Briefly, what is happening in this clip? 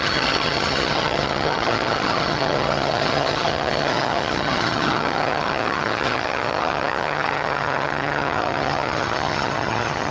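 Airbus A330-200 jet engines running at taxi thrust as the airliner taxis close by.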